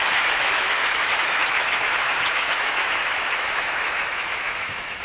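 An audience applauding, a steady patter of many hands clapping that fades away over the last couple of seconds.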